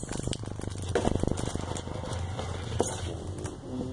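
Scattered light rustling and small taps from handling paper and small items of an owl pellet dissection kit at a table, over a faint steady low hum.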